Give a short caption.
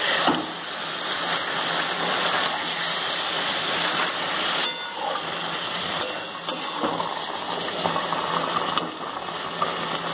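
Raw marinated chicken pieces sizzling in hot butter in a metal kadai, steady throughout, while a metal spatula stirs and scrapes them against the pan with occasional clicks.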